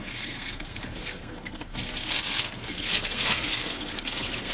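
Plastic carrier bag and paper food wrapping rustling and crinkling in short bursts as takeaway snacks are unwrapped by hand.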